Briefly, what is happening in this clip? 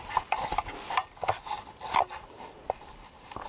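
A hiker's footsteps climbing a rocky, stepped trail.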